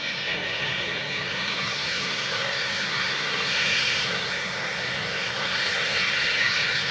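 Airbus A320-214's CFM56 jet engines running at taxi power as the airliner rolls along the taxiway after landing: a steady whine with several high tones over a rushing noise, slowly getting louder as it comes closer.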